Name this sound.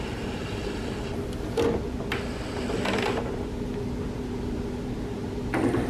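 printer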